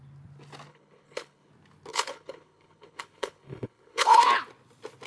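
Plastic clicks and rattles from a Nerf-style foam dart blaster being handled and primed, a handful of separate sharp clicks. A short shout about four seconds in and another near the end.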